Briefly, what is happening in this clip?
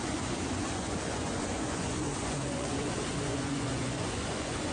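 Waterfall: water pouring over a rock ledge and splashing into the pool below, a steady rushing noise.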